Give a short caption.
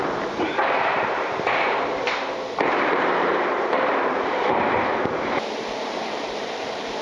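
A galvanized sheet-metal door being turned over by hand.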